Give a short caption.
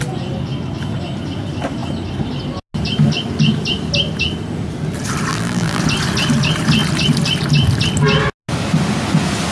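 Birds chirping in runs of short, evenly repeated high notes over outdoor ambience.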